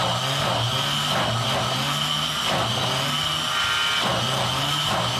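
Electric blender's motor running at full speed, its blades churning a jar packed with Orbeez water beads; loud and steady, with the pitch wavering slightly as the load shifts.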